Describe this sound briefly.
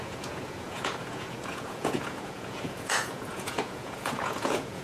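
Small cardboard product box being handled and opened by hand: scattered light taps, scrapes and clicks of the card.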